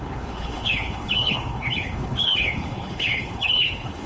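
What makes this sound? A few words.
robin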